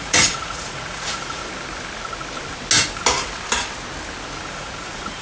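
Near-quiet room with a few short, sharp clinks of a utensil against a stainless steel pot: one about half a second in, then three in quick succession around two and a half to three and a half seconds in, as cooked plov rice is dug through to lift out the garlic head.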